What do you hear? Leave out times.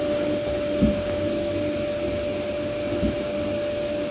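Steady faint electrical hum with one clear high tone over a soft hiss, room tone from an appliance.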